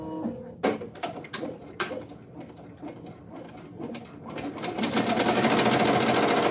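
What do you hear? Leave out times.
Ricoma EM1010 ten-needle embroidery machine starting up. There are a few clicks and short motor moves.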